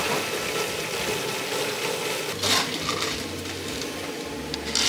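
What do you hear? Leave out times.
Food preparation.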